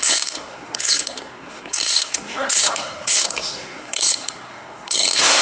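Hand ratchet clicking through about eight quick back-and-forth strokes, tightening the top nut of a coilover strut. Near the end comes a single louder burst of noise, longer than the clicks.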